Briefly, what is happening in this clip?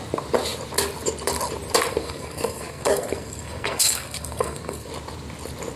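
Close-up eating sounds: chewing of spicy meatballs and rice, with sharp mouth clicks and fingers tapping and scraping on a stainless steel tray.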